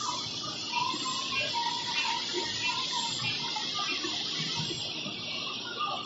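Nighttime summer chorus of insects: a steady high-pitched buzzing, with a short chirp repeating about once a second and lower pulsing calls underneath.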